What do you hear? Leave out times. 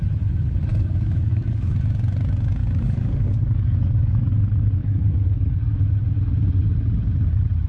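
Off-road vehicle engine idling steadily, a low even hum with no revving.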